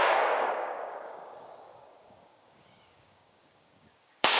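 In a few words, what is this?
rifle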